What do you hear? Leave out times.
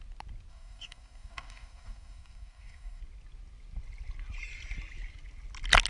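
Seawater sloshing and lapping around a camera held at the waterline, with a steady low rumble and a few sharp splashes.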